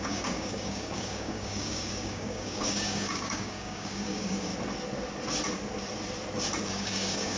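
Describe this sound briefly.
Large-format inkjet printer at work: its print-head carriage sweeps back and forth in a quick repeating series of passes over the machine's steady hum.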